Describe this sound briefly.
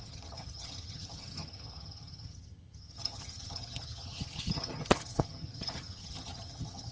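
Electric interactive cat toy whirring faintly, with scattered soft taps and a few sharper clicks as a Maine Coon kitten bats at its flicking wire lure.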